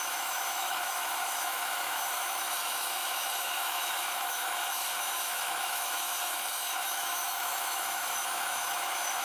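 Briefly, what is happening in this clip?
Disc sander running with a titanium disc held against the abrasive, grinding its edge: a steady whine under a rough, noisy rasp.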